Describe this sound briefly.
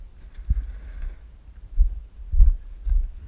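Walking footsteps thumping on a body-worn camera's microphone, a steady series of low thumps.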